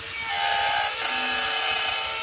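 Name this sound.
CNC router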